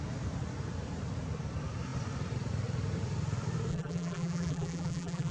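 Steady low mechanical rumble with an even hiss over it.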